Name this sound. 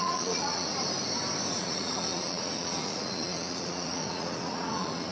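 train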